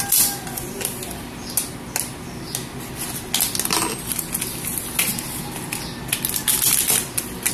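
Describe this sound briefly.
Scissors snipping open plastic instant coffee stick sachets, with the packets crinkling as they are handled and the granules shaken out into a bowl.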